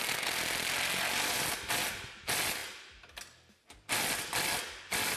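Cordless impact wrench hammering the winch mount's bolts tight: one run of about two seconds, then several shorter bursts.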